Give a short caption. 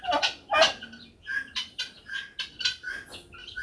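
A flock of helmeted guineafowl calling.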